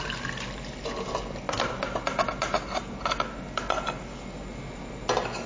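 Parboiled potato fingers and their cooking water poured from a nonstick pan into a steel mesh strainer, the water running through to drain, followed by a quick run of metal clinks and knocks as the pan meets the strainer rim. Near the end, two sharp knocks as the pan is set down on a glass-top gas stove.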